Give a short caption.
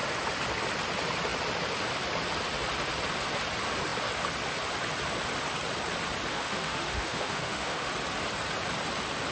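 Small mountain waterfall cascading over rocks into a pool.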